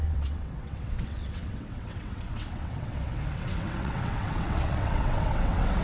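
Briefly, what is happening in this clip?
A small bus drives past on the road alongside.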